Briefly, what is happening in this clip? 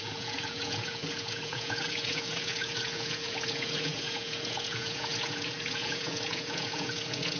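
Kitchen faucet running steadily into a stainless-steel sink while hands are rubbed and rinsed under the stream, with splashing and a steady hum underneath.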